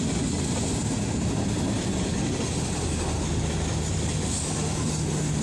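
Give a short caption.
Freight train of covered hoppers, boxcars and tank cars rolling through a grade crossing.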